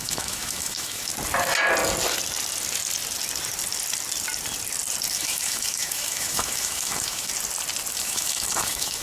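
Food sizzling on a Blackstone flat-top griddle, a steady crackle, with a brief louder noise about one and a half seconds in.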